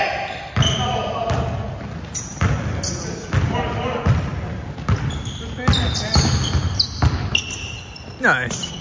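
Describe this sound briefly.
Basketball bouncing and being dribbled on a hardwood gym floor, as a run of short knocks, with players' voices calling out over it, echoing in a large gym hall.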